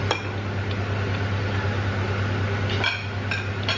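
A steady low hum with a few light clinks of cutlery on plates, once shortly after the start and several times near the end.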